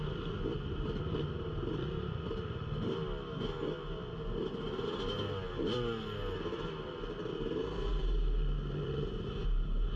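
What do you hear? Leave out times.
Yamaha YZ250 two-stroke motocross bike's engine running at idle with occasional revs, while other motocross bikes rev up and down around the track.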